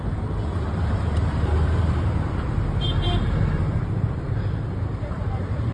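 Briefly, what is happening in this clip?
Street ambience: steady road traffic with voices in the background. It drops out briefly several times where the footage is cut.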